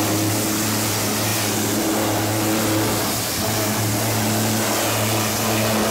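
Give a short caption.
Industrial high-pressure washer (7.5 HP, 250 bar) running with a steady hum, its jet hissing and spattering against a truck's wheel and chassis.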